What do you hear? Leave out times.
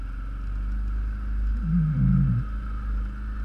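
ATV engine running at low trail speed, a low rumble with a steady higher hum over it. Two short falling swoops cut through it.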